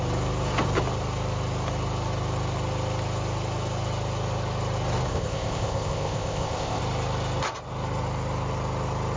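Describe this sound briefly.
Gas engine of a hydraulic log splitter running steadily, its note shifting slightly as the ram is worked, with a few sharp cracks and knocks as rounds of wood split against the wedge.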